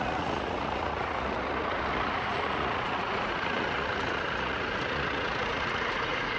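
Eurocopter EC135 helicopter's rotor and twin turbine engines running as it flies a slow approach, a steady dense rush of noise with a low hum joining about four seconds in.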